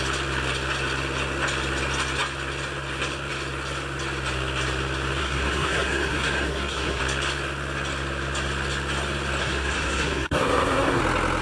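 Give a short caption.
Fiatagri 80-90 tractor's diesel engine running steadily under load while pulling a subsoiler through the soil.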